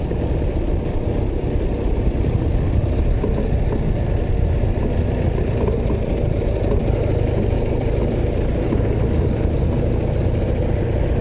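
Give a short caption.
Ural Tourist sidecar motorcycle's flat-twin engine running steadily while riding a dirt track, mixed with wind noise on the bike-mounted microphone.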